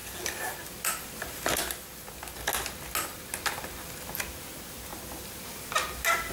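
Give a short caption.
Irregular clicks and light knocks of a Dollzone resin ball-jointed doll's hard limb joints as its arms and hands are moved and posed by hand.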